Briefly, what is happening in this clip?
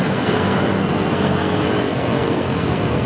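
An engine running steadily: a low, even hum under a haze of noise, with a faint high whine that slowly drops in pitch.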